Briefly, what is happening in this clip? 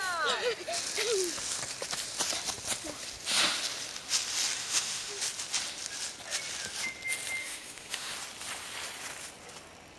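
Dry fallen leaves crunching and rustling as children jump and roll in a leaf pile.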